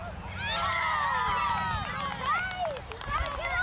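Sideline spectators shouting and cheering at once, many high-pitched voices overlapping, louder from about a second in.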